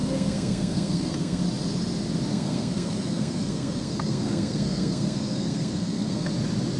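Steady low hum with an even hiss and no distinct events.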